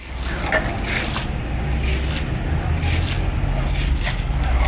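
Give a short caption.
Rubber squeegees pushing soapy water across a soaked rug on concrete: water swishing and splashing with repeated strokes, over a low steady rumble.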